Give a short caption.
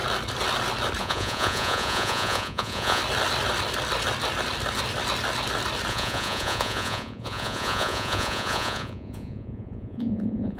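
Plastic (EVA) aroma beads rattling steadily in a container as they are mixed with blue colouring.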